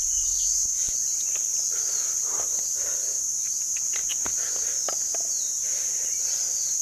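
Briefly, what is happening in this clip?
Steady, high-pitched buzzing of an insect chorus, with faint rustling of dry leaves.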